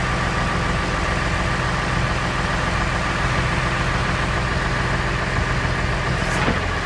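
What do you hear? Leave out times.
Tractor engine running steadily, powering the hydraulics of a HIAB crane while the boom is raised and extended. Steady tones sit over the engine note.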